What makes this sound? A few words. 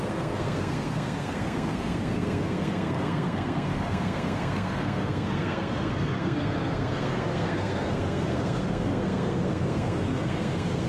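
jet airliner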